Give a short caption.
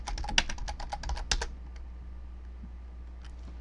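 Typing on a computer keyboard.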